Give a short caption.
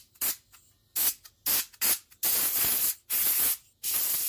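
Compressed air blow gun blasting cleaning water out of an ATV carburetor body fresh from the ultrasonic cleaner.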